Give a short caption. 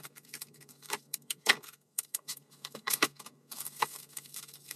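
Aluminium foil crinkling and rustling as it is handled.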